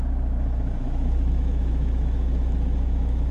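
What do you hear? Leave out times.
MEP-802A military 5 kW diesel generator set running steadily at its governed 1800 rpm under electrical load from a house.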